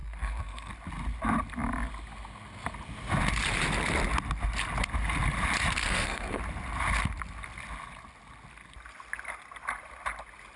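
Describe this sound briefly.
Breaking surf and whitewater rushing and splashing over a kayak's bow, with wind and water buffeting a deck-mounted camera's microphone in a steady low rumble.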